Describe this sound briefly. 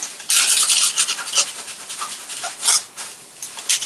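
Small paintbrush scratching across a sheet of thin decoupage paper held in the hand, in many short irregular strokes, with the paper rustling.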